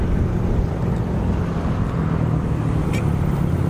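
Steady low rumble of motor vehicle engines running without a break.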